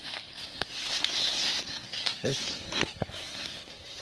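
Footsteps and rustling through dry grass and dead leaves, with a few sharp clicks scattered through it.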